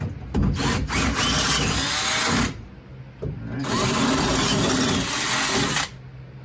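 Cordless drill boring through a car's sheet-steel floor pan to open a roll-bar bolt hole to size, in two runs of about two seconds each. A short knock comes near the end.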